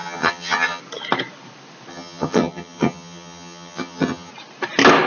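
Irregular light clicks and taps of small jewellery tools and aluminium wire being handled on a work surface, with a louder rustling noise near the end.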